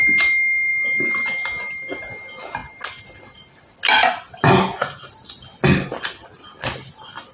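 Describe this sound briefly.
Knife and fork clinking and scraping on ceramic plates with chewing, in short irregular clicks.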